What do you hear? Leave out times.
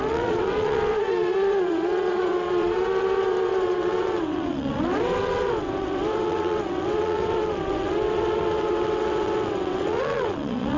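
The four Multistar Elite 2306 2150kv brushless motors of a QAV210 FPV quadcopter, spinning 5-inch Dalprop propellers on a 4S battery, whining as heard through its on-board camera. The pitch keeps rising and falling with throttle.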